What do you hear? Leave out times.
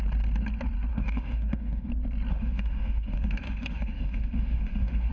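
Mountain bike descending a rocky dirt trail, heard from a rear-facing bike-mounted camera. There is a steady rumble of wind buffeting and knobby tyre noise, with many small clicks and rattles from the bike on rough ground.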